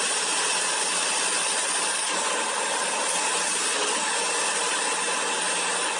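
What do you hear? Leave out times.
HanFa HFP200 portable core drilling rig running: a steady mechanical whir with a high hiss from its power unit and drill head.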